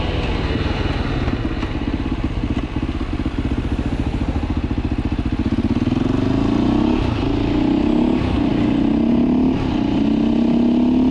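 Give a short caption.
Beta RR 450 enduro bike's four-stroke single-cylinder engine running under way, its pitch rising and falling with throttle and gear changes.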